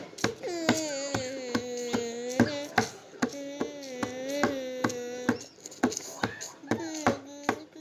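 A child singing long, drawn-out wordless notes that slide up and down, over a rough beat of sharp taps or knocks, about two or three a second. The singing breaks off briefly past the middle while the tapping goes on.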